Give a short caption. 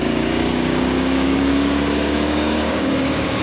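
2018 Triumph Street Scrambler 900's parallel-twin engine through a Vance & Hines exhaust, under way and pulling hard. Its pitch climbs with the revs and drops back several times as the rider works the throttle and gears.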